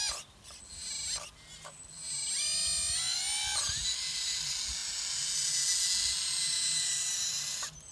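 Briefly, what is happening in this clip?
Hydraulic RC excavator's pump and valves whining, cutting in and out repeatedly and sliding in pitch as the boom, arm and bucket move.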